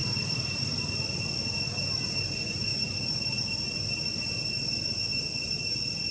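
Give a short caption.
Steady, high-pitched drone of insects in the trees, unbroken, over a low rumble, with a few faint chirps.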